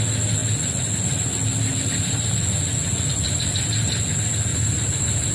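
Steady, high-pitched chorus of insects droning without a break, over a faint low background rumble.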